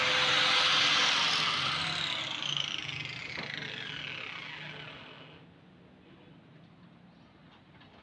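Handheld electric angle grinder grinding the metal frame, then switched off about one and a half seconds in and spinning down with a falling whine that dies away around five and a half seconds in.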